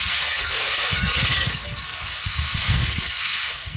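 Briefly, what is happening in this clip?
Red-hot steel axe head hissing as it is quenched in a trough, held in tongs and dipped in and out.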